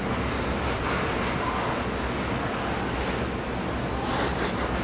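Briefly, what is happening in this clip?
Serrated bread knife sawing through burger buns on a plastic cutting board.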